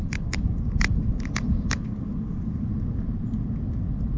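Handling sounds of a freshly dug coin and soil: about six short sharp clicks in the first two seconds, over a steady low rumble.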